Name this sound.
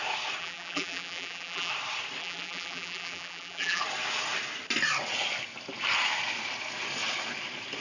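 frying food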